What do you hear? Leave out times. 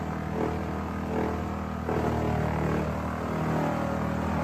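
Morbark 16-inch wood chipper running at a steady engine speed.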